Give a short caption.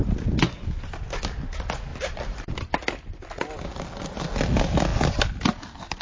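Skateboard wheels rolling over paving with a steady rumble, broken by many sharp cracks of board pops, ledge hits and landings.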